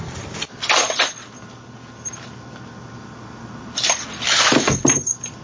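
A kitten playing, with short bursts of rustling and scuffling against a black fabric bag and the floor: one about half a second in, then several close together around three and a half to five and a half seconds in.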